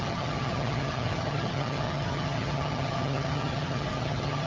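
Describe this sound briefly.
A steady machine hum with a constant hiss, unchanging throughout.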